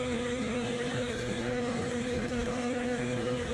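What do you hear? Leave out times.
Racing powerboat engine running flat out at a steady high pitch.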